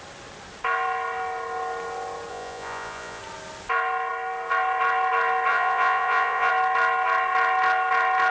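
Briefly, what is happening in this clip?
A large bell tolling.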